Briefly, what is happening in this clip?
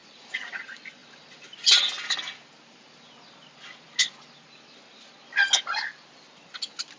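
Six-week-old Husky puppies giving short, high whimpers and yips at scattered moments.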